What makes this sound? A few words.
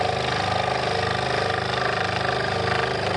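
scroll saw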